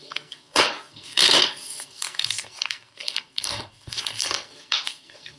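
A postal envelope being handled and torn open, its wrapping crinkling: two loud rustling rips about one and one and a half seconds in, the second the louder, then lighter crackling handling.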